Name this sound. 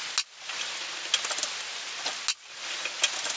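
air rifle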